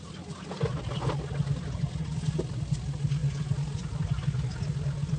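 Hand-held hair dryer running close to the head, its motor hum and rushing air getting louder about half a second in and fluttering as it is moved.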